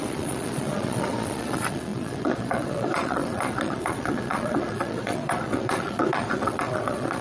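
Spoon stirring a drink in a glass mug, clinking against the glass in quick, uneven ticks about three times a second from about two seconds in, after a soft swirl of liquid at first.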